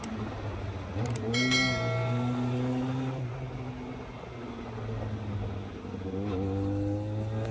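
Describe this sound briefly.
Motorcycle engine revving and accelerating through the gears.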